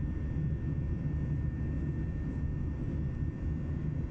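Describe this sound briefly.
Jet airliner cabin noise heard at a window seat beside the underwing turbofan engine: a steady low drone of engine and airflow, with a thin steady whine above it.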